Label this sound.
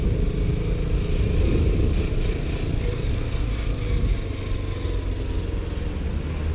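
motorcycle engine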